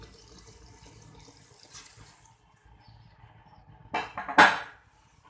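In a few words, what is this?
pouring liquid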